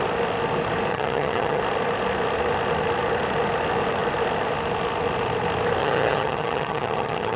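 Electric drive of an RC model boat, a 775 DC motor, running steadily under way and heard from on board: a constant motor whine over a steady hiss.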